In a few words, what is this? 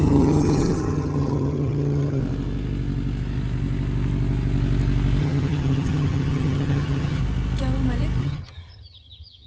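motorcycle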